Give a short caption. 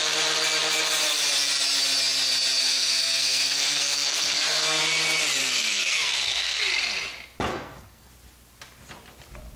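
Angle grinder with a thin cutting disc running and cutting through a thick copper battery cable, with a steady high whine and hiss.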